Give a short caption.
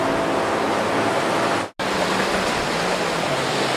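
Mercury outboard motor running, a steady pitched hum over loud rushing water and wind noise.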